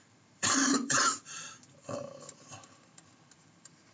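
A person coughing: two loud coughs close together less than a second in, then fainter coughing about two seconds in.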